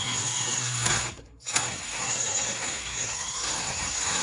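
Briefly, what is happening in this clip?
Cordless drill with a hole saw cutting through fiberglass.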